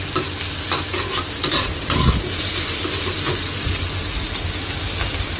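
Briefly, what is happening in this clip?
Diced onion and garlic sizzling in margarine in a wok, with a metal spatula stirring, scraping and clicking against the pan at an irregular pace.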